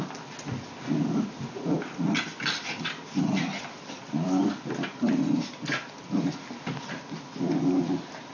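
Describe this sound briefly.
Two West Highland white terriers play-fighting, giving short low growls.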